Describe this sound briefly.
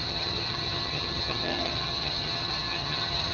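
Crickets chirping steadily in a continuous high trill over a steady low rumble.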